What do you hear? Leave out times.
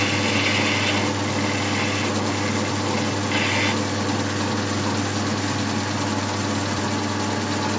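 Boxford lathe running with a steady motor hum while an insert end mill, used as a boring bar, cuts inside the bore of the spinning workpiece.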